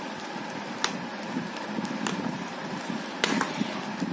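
Padded inner liner being pressed into the fixing points inside a full-face helmet shell: a few sharp clicks, the loudest a little past the middle, with fabric and padding rustling as the hands work.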